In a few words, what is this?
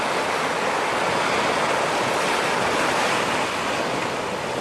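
ocean waves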